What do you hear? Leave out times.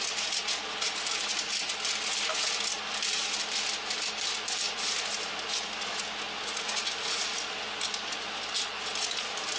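Parchment paper crackling and rustling as it is handled and cut into a round for an air fryer basket, a dense run of small irregular crackles.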